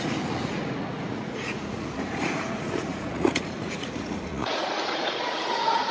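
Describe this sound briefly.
Ice rink noise: skate blades scraping the ice in an echoing arena over a low hum, with a few sharp clicks.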